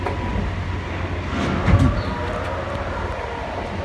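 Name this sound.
pouring water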